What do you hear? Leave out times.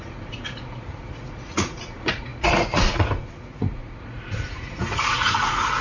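Plastic film-developing reel and tank handled in a stainless steel kitchen sink: scattered clicks and knocks.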